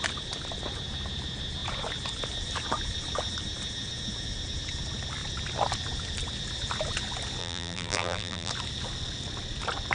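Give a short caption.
Scattered wet splashes and squelches of hands and feet working through shallow, muddy paddy water, over a steady high-pitched chorus of small calling animals.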